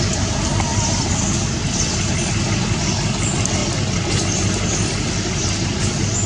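Steady low rumble of background noise with no clear single event.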